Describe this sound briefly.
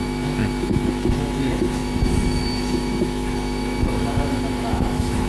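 Steady electrical mains-type hum, with faint scattered clicks and taps through it.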